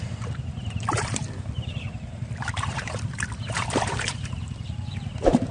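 A hand splashing and sloshing in shallow, muddy water among water hyacinth while feeling for small catfish. The splashes come irregularly, the loudest one shortly before the end, over a steady low hum.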